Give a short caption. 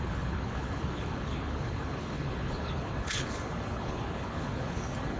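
Outdoor car-park ambience: a steady low rumble of traffic and idling vehicles.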